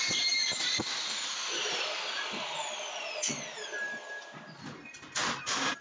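Electric drill driving a screw through fiber-cement board into a metal stud: the motor speeds up to a steady whir for about a second and a half, then winds down slowly with a falling pitch. Near the end come several short, loud bursts as the drill bites into the board again.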